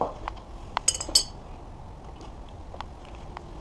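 Metal clinks and taps of a steel adjustable wrench being handled, with two bright ringing clinks a little after a second in.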